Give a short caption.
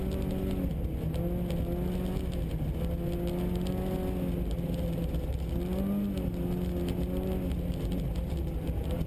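A Volkswagen Golf GTI rally car's engine heard from inside the cabin, pulling hard. Its pitch climbs and falls continually with the throttle, with a few sharper drops, over steady tyre and road noise.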